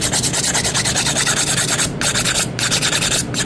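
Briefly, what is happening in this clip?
Hand nail file, 180-grit side, rasping back and forth over set acrylic on an artificial nail tip in quick, even strokes, smoothing it down.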